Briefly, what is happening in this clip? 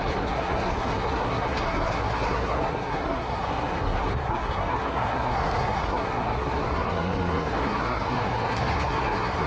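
Komatsu crawler bulldozer's diesel engine running steadily under load as the machine pushes and spreads dirt.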